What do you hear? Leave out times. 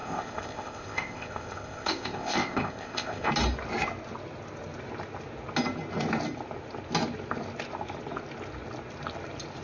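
Whole marinated chicken sizzling and bubbling in its gravy in a kadhai, with scattered clacks and scrapes of a metal slotted spoon and tongs against the pan as the chicken is turned over onto its other side.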